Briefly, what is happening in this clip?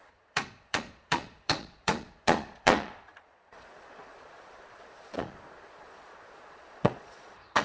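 Hammer driving nails into the timber of a wooden house frame: single blows.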